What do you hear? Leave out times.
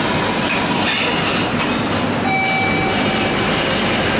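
A JR Hokkaido 721 series electric train pulling out of the station and running off, its wheels and running gear rumbling past.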